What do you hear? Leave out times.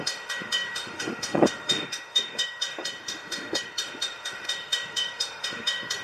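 CN freight train led by an ET44AC diesel locomotive approaching: a steady high-pitched ringing whine from the wheels and rails with irregular knocks.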